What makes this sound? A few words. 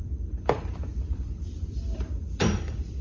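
footsteps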